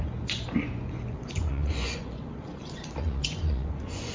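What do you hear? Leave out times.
Close-miked wet chewing of chicken adobo and rice, with frequent sharp mouth clicks and smacks.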